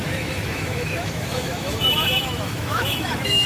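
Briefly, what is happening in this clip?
Busy street traffic running with a steady low rumble, under a crowd of overlapping voices. Several vehicle horns sound.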